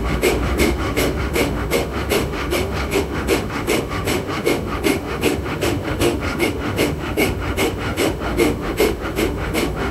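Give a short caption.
A woman's breath of fire.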